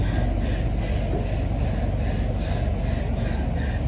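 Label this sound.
breathing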